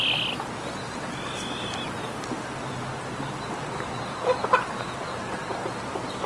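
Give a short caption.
Silkie chickens clucking softly and now and then, short scattered calls over a quiet background.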